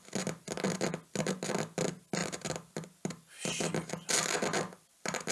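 Crackling and scratching from a Lawo V976/18 microphone preamplifier's output, in irregular bursts with a hum that cuts in and out, as its switch is worked. It is the sign of an intermittent contact at the switch shaft.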